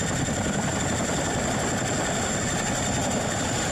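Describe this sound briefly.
Boeing CH-47 Chinook tandem-rotor helicopter hovering low: loud, steady rotor and engine noise with a high, steady turbine whine above it.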